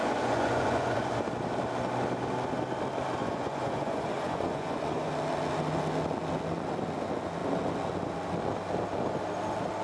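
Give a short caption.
Motorcycle engine heard from on board while riding.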